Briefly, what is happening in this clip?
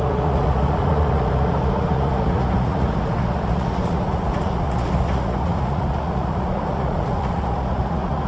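MAN NG 313 articulated bus with a Voith automatic gearbox, its diesel engine droning steadily while the bus is under way, with a whine that comes and goes.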